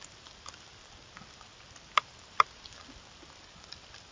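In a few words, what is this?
trail camera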